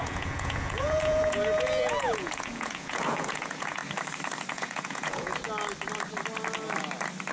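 Small group clapping, with a few voices shouting and cheering over it; one long held shout a second in.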